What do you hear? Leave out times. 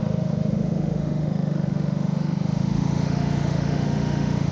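Two 212cc Tillotson go-kart engines running steadily while the kart is driven.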